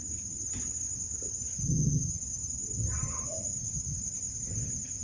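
A steady high-pitched background whine, insect-like, with a dull low thump about two seconds in and a few fainter soft knocks after it.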